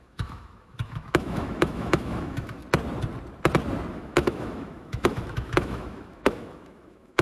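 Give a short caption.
Consumer fireworks cakes firing in rapid succession.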